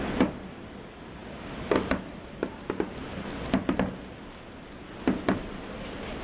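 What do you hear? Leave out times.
Aerial fireworks shells bursting at a distance.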